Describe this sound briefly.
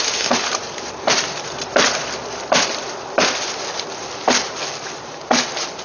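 Blade chopping into a dead branch.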